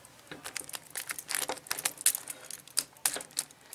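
Key being worked back and forth in a cylindrical padlock's lock, giving irregular small metallic clicks and rattles. The lock has just been dosed with pencil graphite to free a sticking mechanism.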